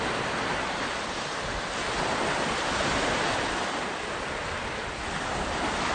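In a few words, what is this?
waves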